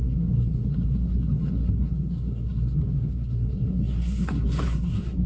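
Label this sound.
pencil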